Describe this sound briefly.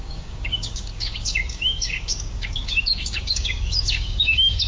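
Birdsong.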